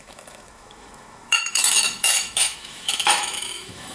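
A thin liquid poured quietly into a plastic jug. From about one and a half seconds in come several sharp clinks of a small glass container, each with a brief ring, spread over about two seconds.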